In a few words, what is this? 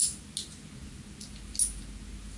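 small tools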